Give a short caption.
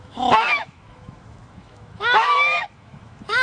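A white Chinese goose gander honking at close range.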